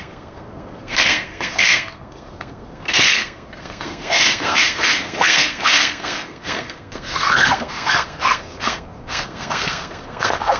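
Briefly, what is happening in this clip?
Folding metal-framed camp table and stand being unfolded and set up: a string of sharp clicks, knocks and rattles as legs and frames lock into place, with fabric rustling.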